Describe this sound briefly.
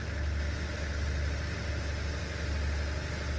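Passenger train pulling slowly away from the platform, with a steady low running hum from its coaches and machinery that thins a little as the last coach draws away.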